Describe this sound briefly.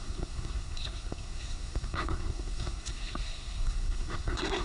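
Two flat-bladed screwdrivers scraping, grating and clicking against the valve plugs of a John Beam R2020 pump head as the plugs are wiggled and pried loose.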